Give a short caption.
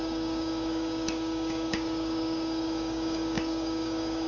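Scattered sharp clicks of pliers and hard plastic as a 3D-printed cube's stuck raft is picked and snapped at, about half a dozen ticks over a steady hum.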